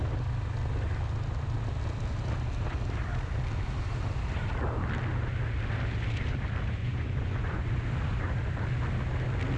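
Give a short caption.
Wind rushing and buffeting over the helmet-mounted microphone of a moving sport motorcycle, with the bike and its tyres running underneath.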